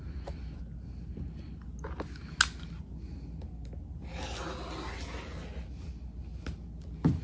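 Fabric being cut and handled on a cutting mat under a clear quilting ruler: a few sharp ticks, the loudest a little under two and a half seconds in, and a soft rasping cut through the fabric around the middle.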